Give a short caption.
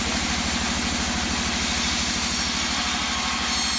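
Large vertical band saw running steadily with a constant motor hum.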